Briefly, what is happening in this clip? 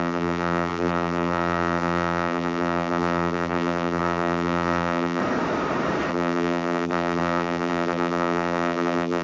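ZENNO SS40E brushless tubular motors running with a steady hum as they lower motorized wooden venetian blinds.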